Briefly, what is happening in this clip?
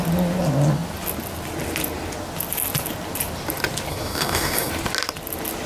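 Scottish Fold kittens playing on a sisal cat tower.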